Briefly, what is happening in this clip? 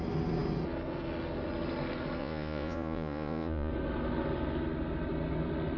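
Police helicopter flying overhead, its rotor and engine making a steady drone with a low pitched hum. The sound changes abruptly a few times where different clips are joined.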